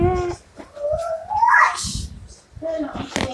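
A child's wordless vocalising: a held note, then a rising, whiny squeal about half a second in, and a few short sounds near the end.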